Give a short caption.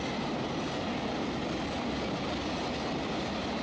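Freight train of container wagons hauled by an EF210 electric locomotive passing at speed, its wheels running over the rails in a steady loud rumble.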